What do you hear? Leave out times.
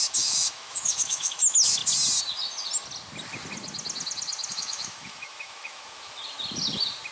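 Boreal forest songbirds singing: an olive-sided flycatcher together with a yellow-bellied flycatcher. Faint high chips come first.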